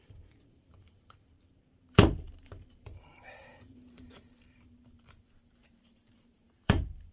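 BeaverCraft AX1 hatchet striking down into a piece of wet, rotted wood on a wooden plank floor: two sharp strikes about four and a half seconds apart, with small clicks and knocks of wood in between.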